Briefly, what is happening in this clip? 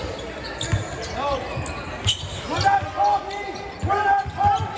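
Basketball bouncing and players running on an indoor gym court, heard as irregular knocks under a steady din of spectators' and players' voices and shouts, with the echo of a large hall.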